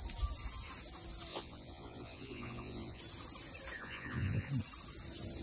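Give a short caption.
A steady, high-pitched, unbroken chorus of insects.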